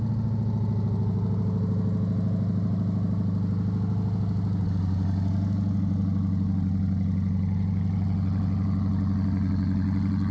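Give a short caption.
6.4-litre 392 HEMI V8 crate engine on a run stand, idling steadily.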